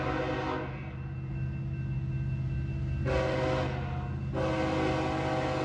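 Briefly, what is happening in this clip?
Union Pacific SD70ACE locomotive's air horn sounding the grade-crossing signal.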